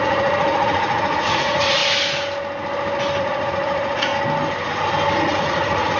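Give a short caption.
Automatic pouch-packing machine with a four-head load-cell weigher running.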